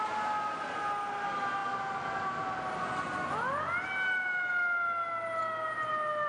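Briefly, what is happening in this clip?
FDNY fire truck's mechanical siren coasting down in pitch.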